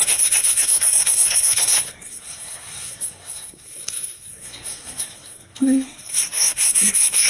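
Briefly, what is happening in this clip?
Hand-held nail file rasping rapidly back and forth across artificial nails, in several bouts of quick strokes with short pauses between.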